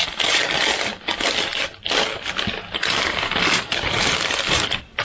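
Plastic parts bag crinkling and rustling in the hands as it is opened, an irregular run of crackles that dies away near the end.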